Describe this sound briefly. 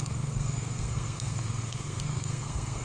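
Forest ambience: a steady high-pitched insect drone, with a small wood campfire crackling in scattered sharp pops.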